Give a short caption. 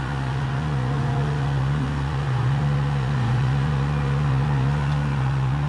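A steady engine drone.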